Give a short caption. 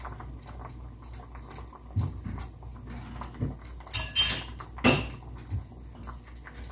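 Water with pieces of ginger boiling in a small stainless-steel saucepan on an electric coil burner, a steady bubbling. It is broken by a few sharp clicks.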